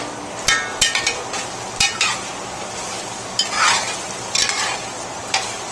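Metal spoon stirring chicken and chopped vegetables in a metal pot, clinking sharply against the pot about a dozen times, with a longer scrape along the bottom about three and a half seconds in. Under it runs a steady frying sizzle.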